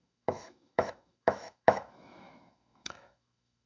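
Chalk writing on a blackboard: four sharp taps about half a second apart as the chalk strikes the board, a brief faint scrape, then one more tap about three seconds in.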